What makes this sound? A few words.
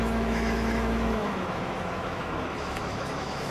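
truck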